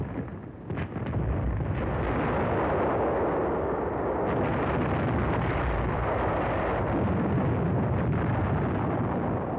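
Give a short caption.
Howitzers firing in an artillery barrage: heavy blasts that start suddenly and fall away in a long rumble. The firing comes closer together until it runs nearly continuous.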